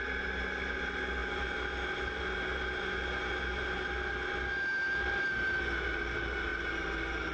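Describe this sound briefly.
Deutz-Fahr X710 pulling tractor's diesel engine under full load through a pull, heard from the tractor.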